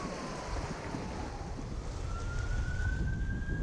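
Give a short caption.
A siren wailing: its tone climbs quickly.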